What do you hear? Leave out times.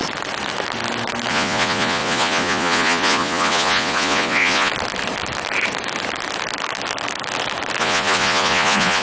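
Rain pattering on an umbrella overhead: a dense, steady spatter of drop ticks, with faint voices underneath at times.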